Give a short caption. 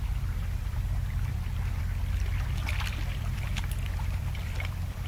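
Sea waves breaking on a rocky coast.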